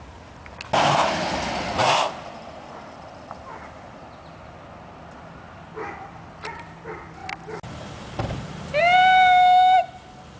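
A man yells one long, high-pitched "duuuude" about eight and a half seconds in, the loudest sound. Earlier, about half a second in, a loud rushing noise runs for about a second, with quieter low vehicle rumble and small knocks in between.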